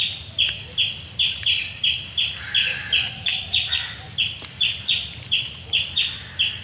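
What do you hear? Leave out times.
Birds chirping.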